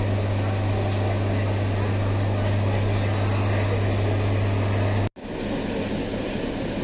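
ED9M electric multiple unit running, heard from aboard: a loud steady low hum over the rumble of the moving train. About four and a half seconds in, the sound cuts out abruptly for an instant, then the rumble resumes with the hum much weaker.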